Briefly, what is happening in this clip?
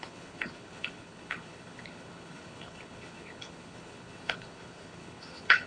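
Scattered light ticks and taps of kittens' paws and claws on a hard floor mat as two kittens wrestle and pounce.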